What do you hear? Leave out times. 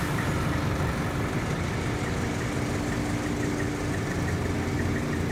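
Large diesel truck engines idling steadily, a continuous low hum.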